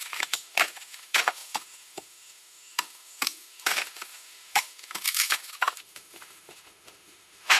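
Hand-tool work: irregular sharp knocks and short scrapes, about one or two a second, with the loudest knock near the end.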